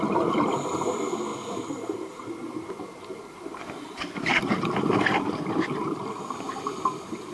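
Air bubbles gurgling and rushing underwater, rising in surges, louder near the start and again around the middle with a few sharp clicks.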